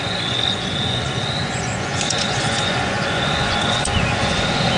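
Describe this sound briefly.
Outdoor field ambience.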